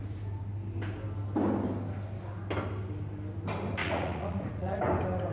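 Pool balls knocking together and thudding on the table as they are gathered into the rack: four sharp knocks with short ringing tails, spaced about a second apart, over a steady low hum.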